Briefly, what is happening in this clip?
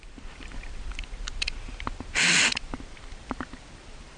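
Kayak paddle strokes splashing and dripping water beside an inflatable kayak, with scattered small drips and clicks.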